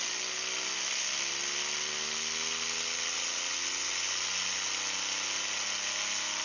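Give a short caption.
Canned compressed air blasting in a loud, steady hiss onto a fidget spinner.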